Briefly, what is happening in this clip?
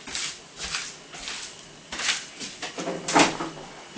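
Bottles and groceries being handled and put away into a fridge: a run of short knocks and clatters.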